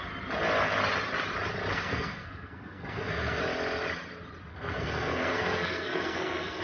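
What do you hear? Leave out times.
Handheld power tool breaking up paving tiles, running steadily under load.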